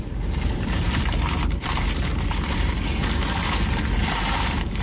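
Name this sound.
paper wrapper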